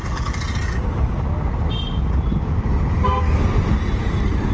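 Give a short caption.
Street traffic heard from a moving two-wheeler: a steady low rumble of engines and road noise. Over it, vehicle horns sound.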